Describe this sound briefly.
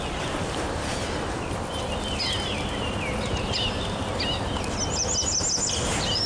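Springtime songbirds singing and chirping, several birds at once with quick high trills, over a steady background rush of outdoor noise.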